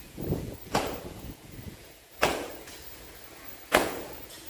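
A series of sharp knocks or thumps, about one every second and a half, over a low rumble.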